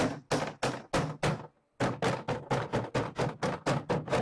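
Fist pounding the plastic interior trim panel of a 2012 Ford F-150's rear door, a quick run of hollow knocks about four a second with a brief pause before the halfway point, seating the panel's retaining clips back into the door.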